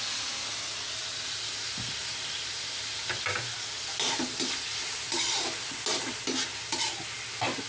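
Tomatoes frying in a metal wok with a steady, soft sizzle. From about three and a half seconds in, a metal spatula scrapes and clinks against the wok a dozen or so times as the food is stirred.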